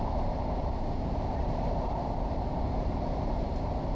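Steady rumble of a diesel passenger train running along the line, heard from inside the carriage: wheels on the rails and the underfloor engine, with no change in pace.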